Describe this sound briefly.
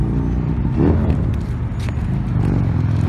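Street traffic: a steady low car-engine rumble.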